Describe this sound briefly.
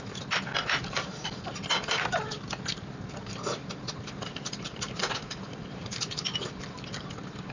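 Light clicks and knocks of tableware being handled at a meal, chopsticks against bowls.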